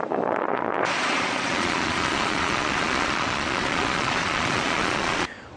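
Wind buffeting the microphone on a moving pontoon boat, then, about a second in, a steady rushing of wind and water with a faint low hum, which drops away shortly before the end.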